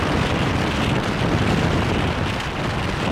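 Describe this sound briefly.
Steady rushing wind and road noise picked up by a bike-mounted Cycliq camera on a road bike at racing speed.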